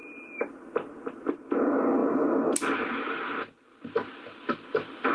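Sony CRF-320 shortwave receiver playing through its speaker on upper sideband: a steady whistle that stops about half a second in, then crackles and loud bursts of static and hiss.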